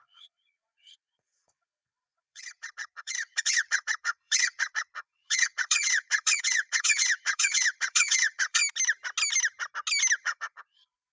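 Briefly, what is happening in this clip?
Female grey francolin calling.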